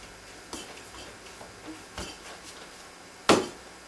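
Pizza dough being kneaded by hand on a wooden board: a few soft thuds as it is pushed and pressed, with one sharper knock near the end.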